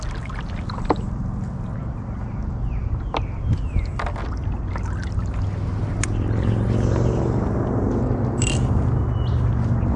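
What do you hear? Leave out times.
Wind noise on the board-mounted camera's microphone.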